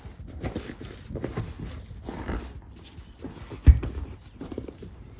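Gloved hands working a rubber inner tube into a bicycle wheel rim under a half-fitted tyre: irregular rubbing and scuffing of rubber against the rim, with one dull thump about four seconds in.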